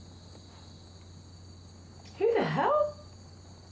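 Crickets chirping steadily in the night, with one short pitched call about two and a half seconds in that glides down and then up.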